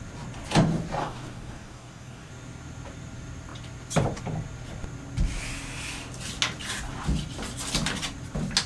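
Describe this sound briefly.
Hands laying self-adhesive foam gasket tape along a pickup's bed rail under a camper shell: irregular knocks and taps against the rail.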